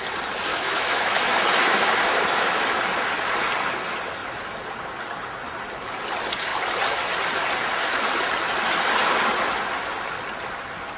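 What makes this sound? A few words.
ocean waves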